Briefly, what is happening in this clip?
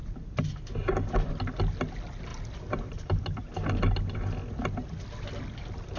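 Water lapping and splashing irregularly against a Yamaha 24 sailboat's hull as it sails slowly in light wind, over a low wind rumble on the microphone that rises and falls.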